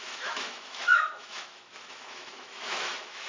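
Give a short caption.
Clear plastic wrapping crinkling and rustling in several bursts as it is pulled open.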